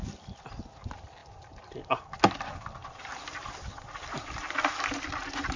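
Handling and rustling noises as a crab is carried over grass and put into a plastic bucket, with a sharp knock about two and a half seconds in.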